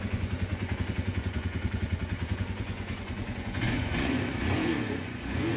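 Royal Enfield Himalayan 411's single-cylinder engine running at a fast, even idle, then revved in several quick throttle blips from about four seconds in. The engine is running with a newly fitted Fuelx Pro fuel-optimiser module.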